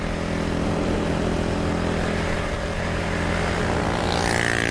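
Motorcycle engine running at a steady cruising speed, with wind and road noise over it.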